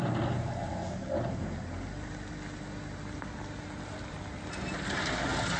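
JCB wheel loader's diesel engine running, with a louder rushing, scraping noise building near the end as its bucket shoves a load of gravel and rock along the road.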